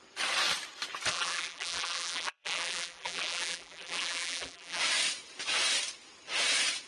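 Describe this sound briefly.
A short broom of dried leaves swept in quick strokes across packed dirt ground.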